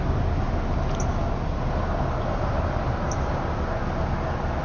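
Steady quiet outdoor background noise, with four or five short, high-pitched chirps spread through it.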